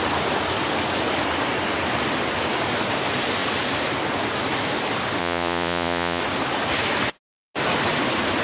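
Swollen creek in flood after heavy rain, rushing white water pouring down a narrow rock channel: a loud, steady rush. The sound drops out completely for about half a second near the end.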